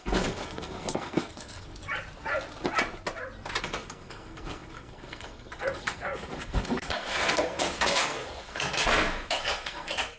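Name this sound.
door knock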